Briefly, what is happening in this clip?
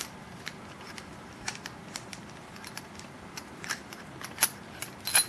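Irregular small metallic clicks and taps as a flathead screwdriver works the machine screw inside a stainless steel e-cigarette tube, the firing button held.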